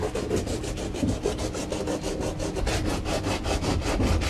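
Wood being sanded by hand: sandpaper rubbed back and forth in quick, even strokes, several a second.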